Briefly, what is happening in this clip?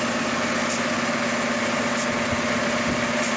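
A truck's engine running steadily with a steady whine over it, under people's voices and shouting.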